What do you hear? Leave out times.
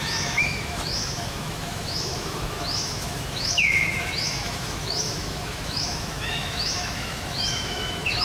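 Forest ambience.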